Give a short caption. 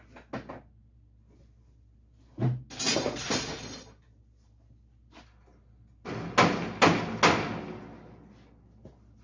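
Steel frame of a 1951 Chevy truck bench seat being banged together, its two cut halves driven onto pipe pins before welding: about six bursts of quick, ringing metal knocks with quiet gaps between them.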